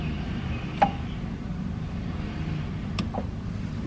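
Two sharp clicks of a power strip switch, one about a second in and a smaller one just after three seconds, over a steady low hum.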